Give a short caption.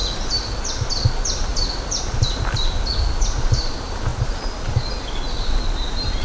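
A songbird singing in woodland.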